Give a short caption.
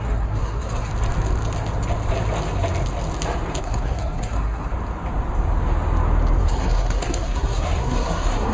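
Wind buffeting the microphone, a low rumble that rises and falls, over the faint running of a BT Rolatruc RRB1/15 electric reach truck as it drives and turns.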